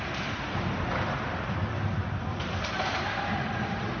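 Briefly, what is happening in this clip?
Ice hockey play heard from the stands: skate blades scraping on the ice and sticks on the puck in a few short, sharp strokes, over the steady low hum of the rink.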